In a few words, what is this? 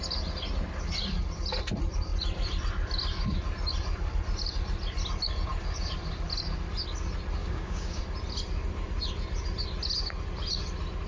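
bird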